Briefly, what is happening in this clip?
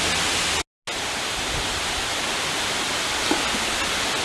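Water rushing over a low dam spillway.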